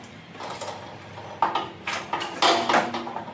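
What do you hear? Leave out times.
Small clicks and rattles of parts being handled.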